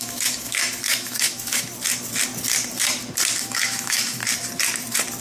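Hand-twisted pepper grinder cracking black peppercorns: a steady run of quick, sharp clicks, about four or five a second.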